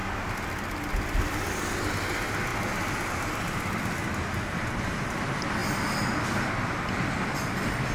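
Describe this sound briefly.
JR DD51 diesel-hydraulic locomotive hauling passenger coaches slowly through a station, its engine rumble growing steadily louder as it approaches, over a background of road traffic.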